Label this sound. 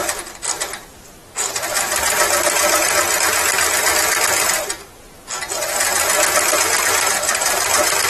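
sewing machine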